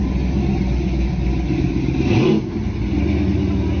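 Engine of a lifted pickup truck running loudly as it drives past, with the revs rising briefly about two seconds in and then easing off.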